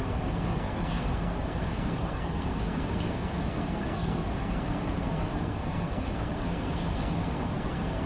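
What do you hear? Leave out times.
Residential street ambience: a steady low rumble of distant traffic.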